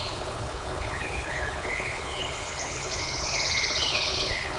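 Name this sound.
songbird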